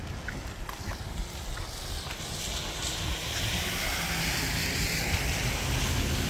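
Gusty wind buffeting the phone's microphone, a steady low rumble, with a hiss that swells about two and a half seconds in and holds to the end.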